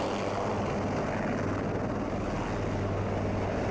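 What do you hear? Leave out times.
Marine Corps AH-1Z Viper and UH-1Y Venom helicopters running close by and lifting off. Their four-bladed rotors and twin turboshaft engines make a loud, steady thrum and turbine noise, over a steady low hum.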